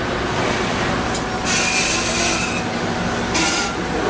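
Steady machinery noise of a shipboard core-splitting lab, with a rasping hiss for about a second near the middle and again briefly near the end.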